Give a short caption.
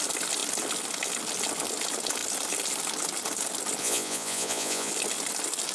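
Rainwater dripping fast and hard: a dense, steady run of drops, with a few sharper drops standing out now and then.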